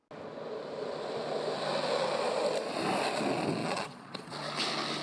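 Longboard wheels rolling and scraping over rough asphalt as the rider slides, a loud rushing noise that starts suddenly, dips briefly about three and a half seconds in, then carries on with a steady low hum underneath.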